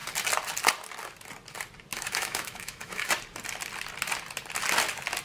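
Plastic packaging crinkling and rustling as hands handle a bag of diamond-painting drill packets, with irregular crackles throughout.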